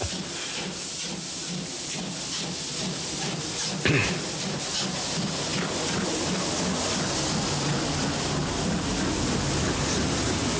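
DB class 012 three-cylinder steam locomotive pulling its train away from a station, with regular exhaust beats over a steady hiss of steam, slowly growing louder.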